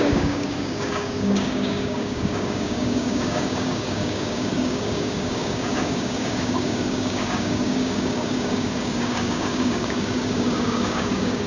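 Steady mechanical hum holding a couple of low tones and a faint high whine, with a short knock right at the start.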